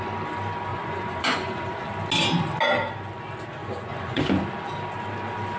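A spoon and small glass bowl knocking and clinking about four times, the loudest about two and a half seconds in, over a steady low kitchen hum.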